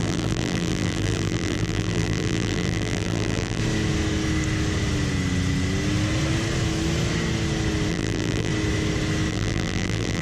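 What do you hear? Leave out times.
Can-Am Maverick X3 turbo side-by-side's engine running steadily at cruising revs, heard from inside the cab.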